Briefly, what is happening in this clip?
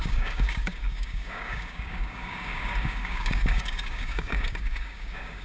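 Mountain bike rolling fast down a dirt and gravel trail, with tyre crunch and many sharp knocks and rattles from the bike over bumps. Heavy low rumble from wind buffeting the helmet camera's microphone.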